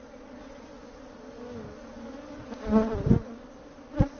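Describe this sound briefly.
Agitated honeybees buzzing in a steady drone around an opened hive, the colony made defensive by the lid being lifted without smoke.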